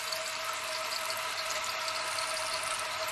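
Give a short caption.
Simulated stovetop kettle heating on the hob.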